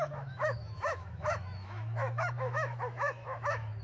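Sled dogs in harness barking and yipping over and over, about three sharp barks a second, full of energy and eager to run.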